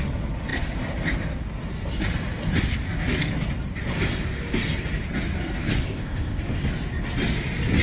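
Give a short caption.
Freight train wagons rolling past, their wheels clacking over rail joints in a steady stream of clicks over a low rumble.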